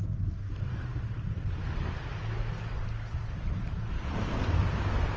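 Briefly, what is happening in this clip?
Wind buffeting the microphone over shallow sea water lapping at the shore. There is a constant low rumble.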